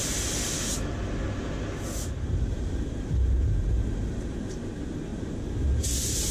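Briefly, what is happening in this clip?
Paint spray gun hissing as it sprays a car panel.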